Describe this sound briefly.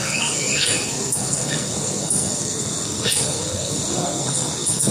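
Steady high-pitched insect chorus.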